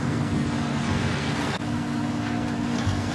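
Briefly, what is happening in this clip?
Port crane's machinery running with a steady low hum, heard from inside the operator's cab.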